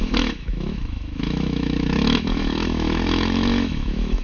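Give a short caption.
Enduro dirt bike engine revving up and down hard under the rider's throttle over rough ground, with clattering and knocks of the bike over the terrain.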